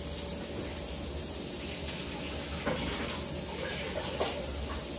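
Steady sizzling hiss of chicken breast frying in oil, with a few faint knocks of kitchen things being handled about three and four and a half seconds in.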